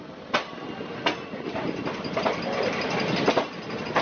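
Passenger train running on the track, its wheels clicking over rail joints in sharp knocks with a rumble that grows louder.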